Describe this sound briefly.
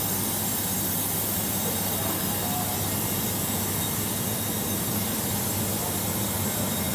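Steam shrink tunnel running: a steady hiss of steam over a low, even machine hum.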